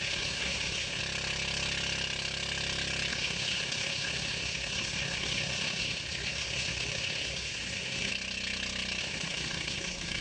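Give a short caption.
Motorized outrigger boat's engine running steadily under way, over the rush of water and wind along the hull.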